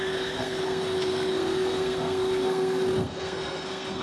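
A steady mechanical hum holding one tone over outdoor street noise. The hum drops in level a little past three seconds.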